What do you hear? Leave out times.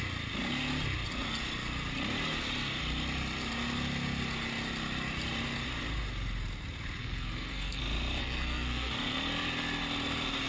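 Polaris Sportsman ATV's single-cylinder four-stroke engine running, revving up and down.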